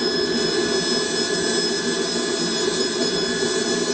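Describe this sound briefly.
SWIWIN SW220B model jet turbine auto-starting, on its first start.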